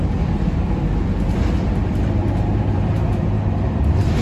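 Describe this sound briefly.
Inside a moving Scania K230UB Euro 4 single-deck bus: its five-cylinder diesel engine runs with a steady low drone under continuous road and tyre noise.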